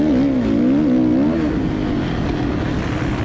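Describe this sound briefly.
Motocross dirt bike engine heard from on board, revving up and falling back again and again as the rider accelerates, shifts and slows through the corners of the track.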